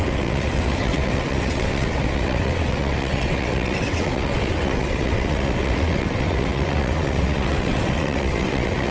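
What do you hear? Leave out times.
Empty freight wagons of a long train rolling slowly past on the rails, with a steady rumble and clickety-clack of wheels over rail joints.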